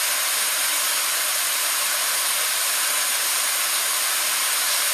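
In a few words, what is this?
machinery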